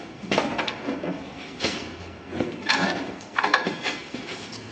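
Hand tools clinking, knocking and scraping on metal parts while the last line on a transmission is worked loose: a string of irregular clinks and rattles.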